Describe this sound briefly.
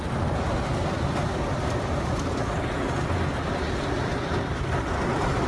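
Heavy rain pelting the roof and windows of a car, heard from inside the cabin as a loud, steady, even hiss.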